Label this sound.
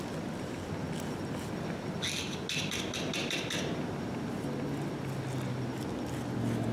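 wire brush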